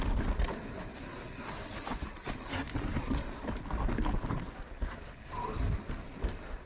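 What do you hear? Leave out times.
Mountain bike ridden fast down a dirt forest trail, heard from an on-bike or helmet camera: wind rumbling on the microphone, tyres on dirt and the chain and bike rattling in quick knocks over bumps.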